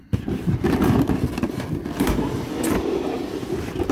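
Clear plastic blister tray scraping and rattling against the cardboard as it is slid out of a figure box, with two sharp clicks a little over two seconds in.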